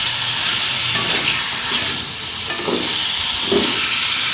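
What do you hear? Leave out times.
Boneless chicken pieces sizzling steadily in hot oil in an open pot over a high flame, cooking off the water the chicken releases.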